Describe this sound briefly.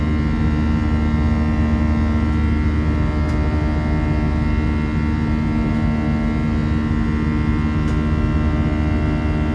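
CFM56 turbofan on an Airbus A319 at climb power, heard in the cabin beside the engine: a steady loud drone carrying the fan's buzzsaw, many steady tones stacked over a deep rumble.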